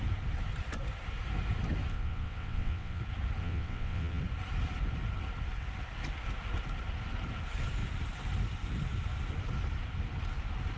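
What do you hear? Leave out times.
Steady wind noise buffeting the microphone of an action camera carried on a moving road bike, a heavy low rumble with a faint steady hum above it.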